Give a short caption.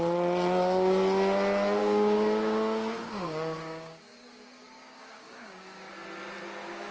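A small hatchback hill-climb race car's engine is pulled hard uphill: its pitch climbs through each gear and falls back at every upshift.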